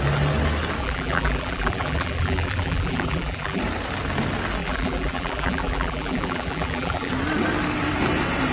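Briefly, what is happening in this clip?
Steady rain falling on pavement, an even hiss throughout.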